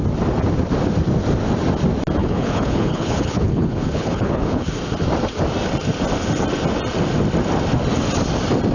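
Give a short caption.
Motorcycle moving at highway speed: steady wind buffeting on the microphone over engine and road noise.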